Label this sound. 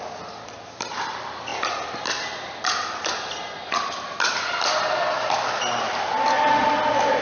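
pickleball paddle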